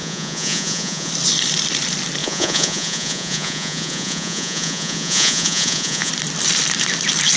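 Catfish fillet sizzling in hot olive oil in a pan over campfire coals: a crackling hiss that starts as the fish goes into the oil and grows louder over the last couple of seconds.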